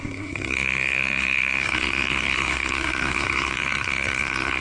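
Small tweeter, fed from the amplifier's speaker output through a capacitor that filters out the low frequencies, giving a steady high-pitched distortion buzz: the sign that the amplifier, driven with a sine test tone, is clipping, its output squaring off at the internal rail voltage. The buzz dips briefly at the start, then holds steady.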